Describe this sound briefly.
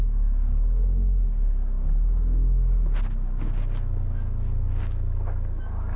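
Wind buffeting the camera's microphone.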